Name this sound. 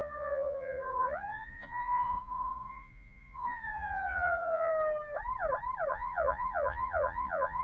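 siren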